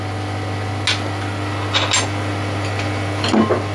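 Four light clicks and taps of kitchen utensils on a tiled counter: a small vanilla bottle and a teaspoon being set down and a small bowl knocking against the glass mixing bowl, the last tap the loudest, over a low steady hum.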